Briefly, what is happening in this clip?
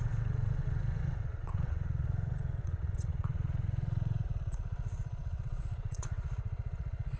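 Benelli TNT25's single-cylinder engine running as the motorcycle is ridden, under a heavy low rumble.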